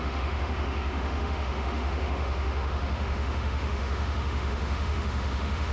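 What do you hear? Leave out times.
Belt-driven flour mill running while grinding wheat: a loud, steady mechanical rumble and hum.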